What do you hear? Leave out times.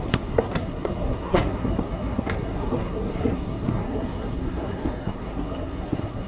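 Railway station ambience.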